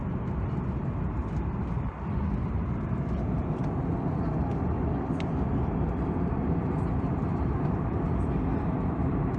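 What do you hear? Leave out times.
Steady cabin noise of an Airbus A320neo in cruise, heard at a window seat beside the engine.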